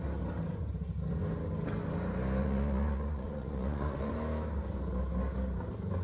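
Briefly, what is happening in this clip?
Mazda RX-7 FC's 13B rotary engine running at low revs as the car rolls slowly forward.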